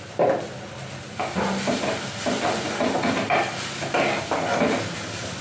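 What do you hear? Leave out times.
Wooden spatula stirring and scraping julienned carrots around a black wok, over a steady light sizzle of frying oil.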